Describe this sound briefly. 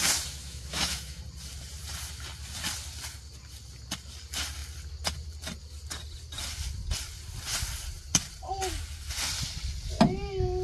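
Grass and weeds being cut with a machete and pulled up by hand: repeated rustling with many short, sharp cuts and snaps.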